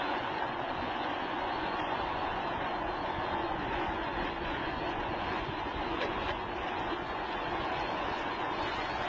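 Drift trikes running downhill on asphalt: a steady, loud roar of hard plastic rear wheels rolling and sliding on the road surface.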